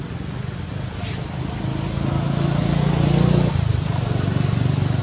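Low engine rumble of a passing motor vehicle, swelling about one and a half seconds in and loudest around two and a half to three and a half seconds in.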